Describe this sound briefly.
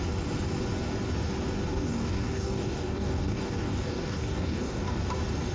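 Steady, even machine hiss and hum from a running PCT pressure-cooker test chamber that is heating up toward its set temperature.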